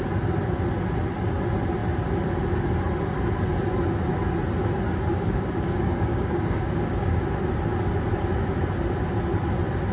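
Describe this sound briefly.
Steady engine drone and airflow noise inside the cabin of an Airbus A321neo during its climb, heard from a window seat over the wing: an even rush with a few steady low hum tones, unchanging throughout.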